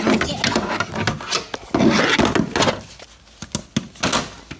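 A run of quick knocks and clicks of hard plastic toys and toy dollhouse pieces being handled and set down, with some quiet talk mixed in.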